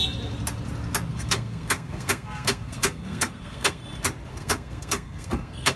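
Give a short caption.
Knife chopping onion and green capsicum on a steel counter.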